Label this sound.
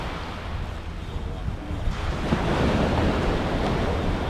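ocean waves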